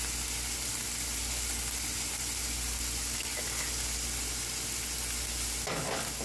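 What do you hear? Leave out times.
Diced onions and sweet peppers frying in oil in a stainless steel pan, a steady sizzle. A fork stirs them.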